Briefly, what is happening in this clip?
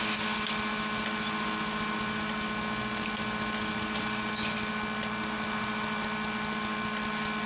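Steady electrical hum made of several fixed tones, from a sewer inspection camera rig recording as its camera head is pushed along a drain pipe. Scattered sharp clicks and ticks break in irregularly.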